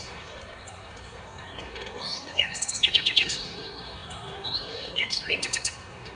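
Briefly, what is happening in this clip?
Common nightingale singing.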